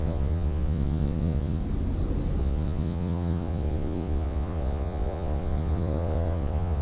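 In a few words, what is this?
insect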